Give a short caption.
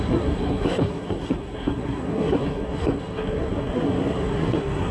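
Long electric passenger multiple-unit train rolling slowly into a station platform. Its wheels rumble and click irregularly over the rail joints.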